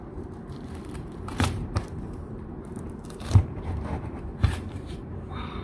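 Red prawn durian husk being pried apart by hand: four sharp cracks and fibrous tearing sounds as the thick, spiky rind splits along its segments. The loudest crack comes about three and a half seconds in.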